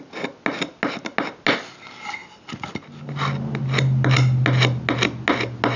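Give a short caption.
Hand scraping of a wooden chair-rail tenon with a steel scraper blade.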